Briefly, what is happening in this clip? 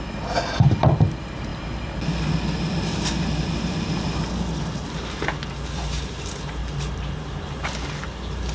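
Kitchen handling sounds: bean sprouts tipped from a stainless mesh strainer into a frying pan, and napa cabbage leaves laid over them by hand.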